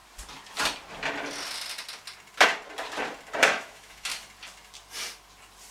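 Refrigerator door being opened: a rustle and a few sharp clicks and knocks, the loudest about two and a half and three and a half seconds in.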